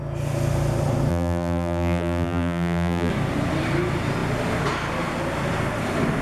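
RATP MP59 rubber-tyred Paris metro train pulling along the platform, its traction motors giving a whine that rises slowly in pitch as it gathers speed over a steady rumble. The sound cuts out briefly right at the start.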